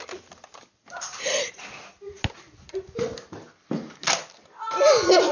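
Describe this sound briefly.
Kids' voices.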